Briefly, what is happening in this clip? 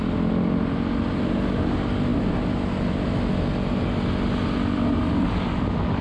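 Sport quad and dirt bike engines running as the group rides, with steady low wind rumble on the microphone.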